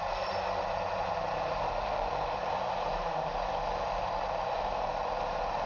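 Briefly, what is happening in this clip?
Radio-controlled model jet in flight, heard from a camera mounted on the plane: a loud, steady drone of its motor mixed with air rushing over the microphone, with no change in pitch or level.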